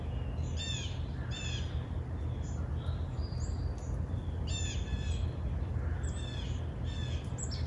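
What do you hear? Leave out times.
Wild birds chirping and singing, with many short, overlapping phrases of quick high notes, over a steady low background rumble.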